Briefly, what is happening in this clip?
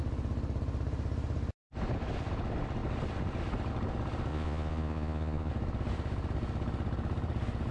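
Small wooden boat's engine running steadily under way, a low pulsing drone over a rush of wind and water.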